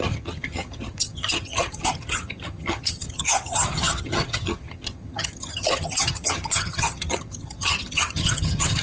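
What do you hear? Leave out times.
Close-miked crunching and chewing of crisp potato chips.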